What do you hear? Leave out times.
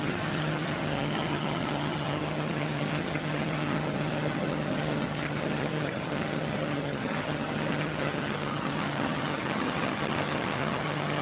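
Ikarus 280.26 bus's Rába D10 diesel engine running loudly under way, heard from inside the passenger cabin.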